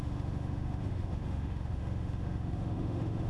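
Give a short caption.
Kawasaki Vulcan Mean Streak's V-twin running at steady cruising speed, heard close up from the handlebars.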